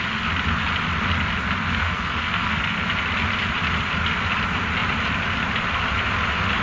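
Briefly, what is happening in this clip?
ROPA Maus 5 sugar-beet cleaner-loader running steadily while loading, its diesel engine under a dense, continuous clatter of beets passing over the cleaning rollers and up the loading conveyor.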